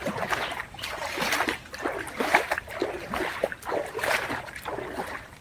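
Hands paddling pond water beside a floating wheelbarrow tub, in quick, irregular splashes.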